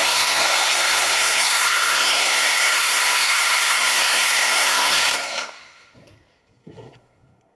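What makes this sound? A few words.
circular saw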